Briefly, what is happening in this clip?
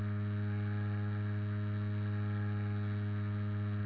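Motor and propeller of a radio-controlled flying wing running steadily at cruise throttle, a loud even drone with many overtones.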